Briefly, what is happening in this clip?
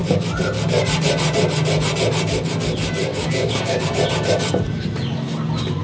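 Sandpaper rubbed by hand in quick, steady back-and-forth strokes over the filled patch on a metal motorcycle fuel tank, sanding the repair level.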